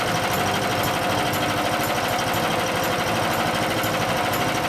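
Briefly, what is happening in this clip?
Small gasoline engine of a portable bandsaw mill idling steadily.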